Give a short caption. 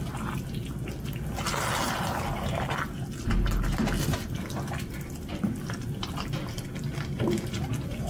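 Wooden spoon stirring a thick, saucy pot of spaghetti, meatballs and lentils.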